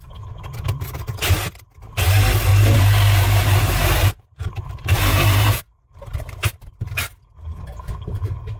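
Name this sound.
power tool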